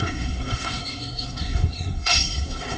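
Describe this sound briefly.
Steel hinge plates and bolts clinking against each other and the steel pipe as they are handled.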